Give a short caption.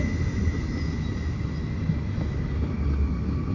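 Stadler FLIRT (ER160) electric multiple unit running on the line.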